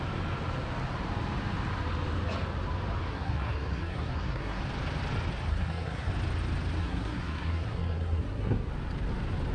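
Steady street traffic noise: a continuous low rumble of vehicle engines with a broad hiss over it.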